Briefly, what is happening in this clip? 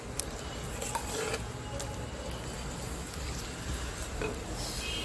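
Wooden spatula stirring brinjal pieces in water and spices in a clay pot.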